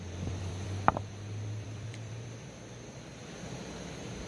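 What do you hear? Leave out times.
Hands working in shallow water among river stones: a few small splashes, drips and sharp knocks.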